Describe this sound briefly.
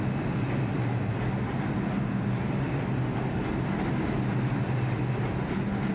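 R142 New York City subway train pulling out of the station past the platform: a steady rumble of wheels on rails with a low, even motor hum.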